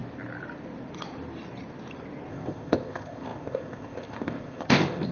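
A person eating a spoonful of kaolin clay soup with chalk pieces: chewing mouth sounds with a few small clicks, and one louder, sharper mouth noise near the end.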